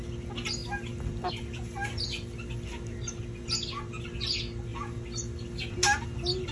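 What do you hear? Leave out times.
Chickens clucking and chirping in short scattered calls.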